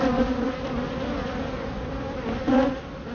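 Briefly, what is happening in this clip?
A crowd of honey bees flying around an open hive, making a steady buzzing hum whose pitch wavers as single bees pass close by.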